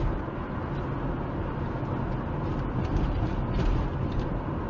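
A car driving along, with steady engine and road noise heard from inside the cabin.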